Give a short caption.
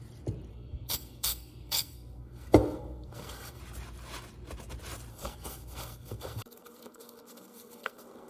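Painted cast-iron ice cream freezer parts being handled on a plastic drop sheet: scattered clicks and light knocks with faint rustling over a low hum.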